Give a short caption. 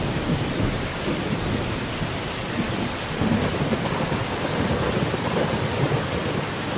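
Heavy rain falling steadily, with low rolls of thunder that swell and fade several times.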